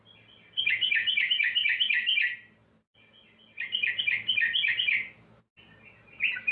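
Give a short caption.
Male yellow-vented bulbul singing.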